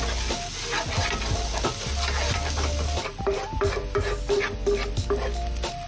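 Wooden spatula stirring and scraping chopped onions in a non-stick frying pan, with many quick taps against the pan over the sizzle of the oil. The onions have been fried down to amber, the point where the frying is finished.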